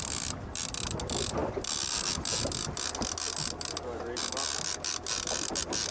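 Fishing reel ratcheting and clicking as a hooked lake trout is reeled up to the boat.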